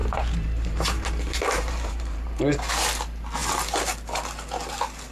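Toy packaging being opened and handled: the crinkle and tearing of the wrapping of a blind-box toy cup, in a few separate sharp rustles, the strongest about one and a half seconds in.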